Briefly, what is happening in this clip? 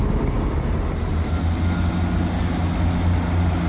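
Diesel multiple units at a station.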